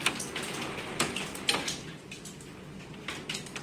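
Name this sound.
hail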